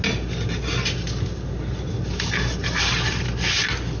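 Metal spatula scraping and tapping against a wooden cutting board and a plate as quesadilla wedges are slid across: a sharp click about a quarter second in, then louder scrapes near the end.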